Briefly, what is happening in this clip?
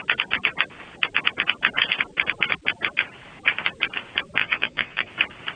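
Typing on a computer keyboard: quick runs of sharp keystrokes broken by short pauses.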